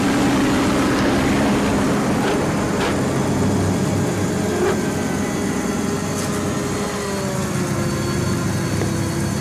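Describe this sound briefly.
Electric motors and gear trains of a large Meccano model crawler tractor running with a steady whirring hum.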